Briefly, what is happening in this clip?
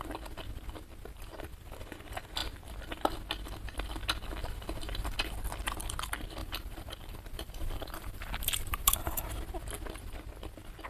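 Close-miked chewing and wet mouth sounds of a person eating egg-stuffed beef meatballs (bakso telur) in spicy broth, with scattered sharp clicks and taps throughout.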